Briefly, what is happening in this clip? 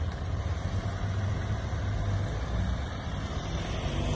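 Ambulance van's engine running as it drives slowly past close by.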